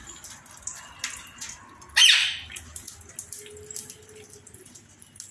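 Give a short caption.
Indian ringneck parakeets squawking.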